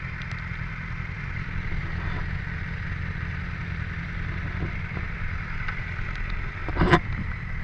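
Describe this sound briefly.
BMW S1000 XR's inline-four engine idling steadily while the bike stands still.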